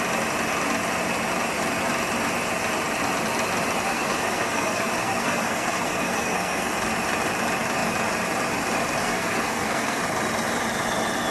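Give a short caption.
Johnson Model J horizontal band saw running under its 3/4 hp motor, its blade sawing steadily through a round metal bar held in the vise.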